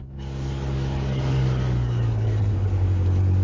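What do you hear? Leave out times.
Side-by-side ATV engine running while it drives, heard from the open cab, its pitch rising and falling several times as it speeds up and slows down.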